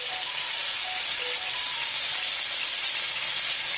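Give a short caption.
Food frying in a hot pan.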